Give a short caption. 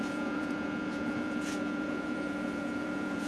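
Steady electrical hum of a switched-on arc (stick) welder idling, with no arc struck yet.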